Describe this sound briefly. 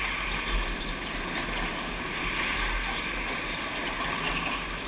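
Go-kart engine running at speed, with wind rush over a helmet-mounted camera.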